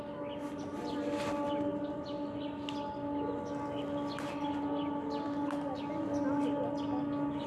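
A steady drone holding one pitch, with overtones, and two sharp clicks around the middle.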